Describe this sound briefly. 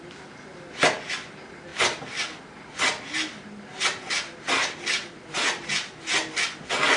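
Hand plane shooting a 45-degree mitred edge on a shooting board.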